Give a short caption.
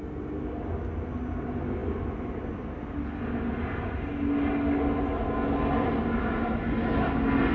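Jet engines of a departing Airbus A350-900 (Rolls-Royce Trent XWB turbofans) climbing out after takeoff.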